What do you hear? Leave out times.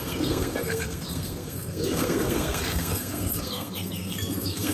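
Fantail pigeons cooing.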